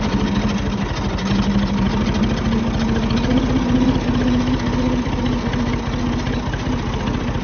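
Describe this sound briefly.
Farm tractor's diesel engine running as the tractor drives, heard from the driver's seat.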